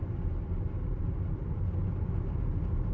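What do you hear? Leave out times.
Steady low road rumble of a car driving at highway speed, heard from inside the cabin.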